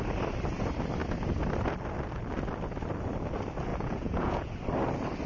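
Wind buffeting the microphone of a handheld camera carried along a street: a continuous, uneven low rumble that surges and falls.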